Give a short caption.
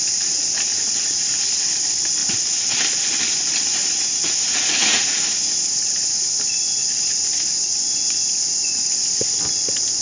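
Steady, high-pitched chorus of rainforest insects, with a few faint clicks and short chirps.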